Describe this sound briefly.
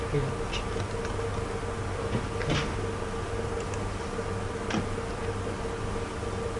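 Computer keyboard keys clicking as a file name is typed.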